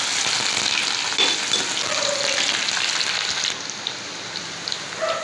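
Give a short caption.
Sliced onions sizzling in hot oil in a metal kadhai, stirred with a metal ladle that clicks and scrapes against the pan.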